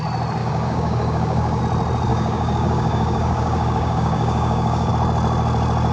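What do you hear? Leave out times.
1959 Chevy Viking truck's engine running while under way, with a faint high whine that slowly falls in pitch.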